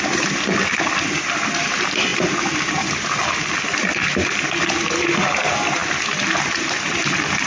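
A metal spoon stirring thick rice porridge in a stainless steel pot, clinking sharply against the pot several times, over a steady hiss.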